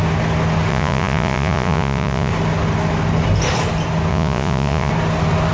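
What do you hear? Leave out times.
Bus engine and road noise heard from inside the cabin while cruising on a highway.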